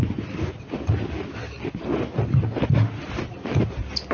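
Wooden rolling pin rolling yeast dough out on a floured countertop: soft, irregular low thuds and rumbles as it is pushed across the dough.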